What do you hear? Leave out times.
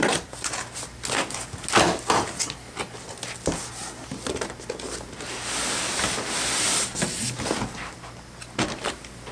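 Cardboard shipping boxes being handled and unpacked: rustling and scraping of cardboard and flaps, broken by scattered sharp knocks and thumps.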